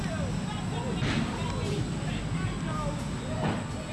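Steady low hum of a running electric fan under faint background voices, with a sharp tap about a second in and a softer one near the end.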